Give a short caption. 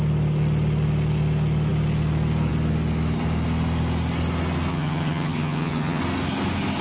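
Piston engine and propeller of a Van's RV light aircraft, a steady loud drone heard inside the cockpit during aerobatic manoeuvres.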